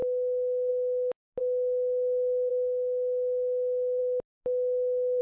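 Test tone of a TV colour-bars screen: a steady, mid-pitched beep, cut off twice for a moment, with a click at each break.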